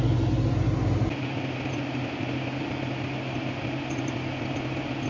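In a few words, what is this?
machine hum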